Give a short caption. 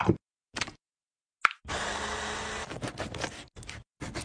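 Close-up food-preparation sounds cut together.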